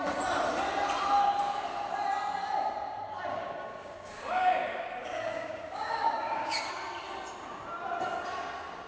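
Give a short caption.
Badminton doubles rally in a large indoor hall: repeated sharp smacks of rackets on the shuttlecock and players' footsteps on the court, with voices talking and calling out.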